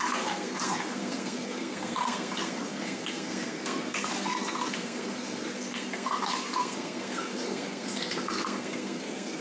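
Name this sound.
dripping liquid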